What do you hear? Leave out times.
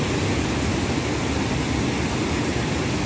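Steady rush of water spilling over a long, stepped overflow weir and running over rocks in the shallows below.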